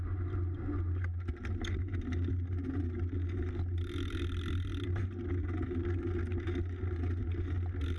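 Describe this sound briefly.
A BMX riding on wet pavement, heard through a frame-mounted GoPro Hero 3 in its housing: a steady low rumble of wind and rolling noise on the microphone.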